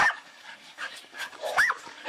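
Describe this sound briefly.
Border collies barking excitedly.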